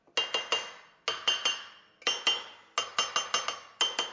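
Steel ram mount, a pipe welded to a base plate, rocking and clinking against a thick steel plate as it is pressed down to check that it sits flush. Ringing metallic knocks come in quick clusters of two to four, about once a second.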